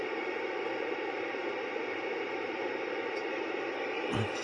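Icom IC-2100 FM transceiver's speaker giving out steady receiver hiss with the squelch open: the repaired receiver is producing audio. The hiss cuts off suddenly near the end.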